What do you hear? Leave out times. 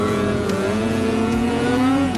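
Snowmobile's two-stroke engine running hard under throttle as the sled climbs through snow. Its note drops and climbs back up several times as the throttle is eased and reapplied.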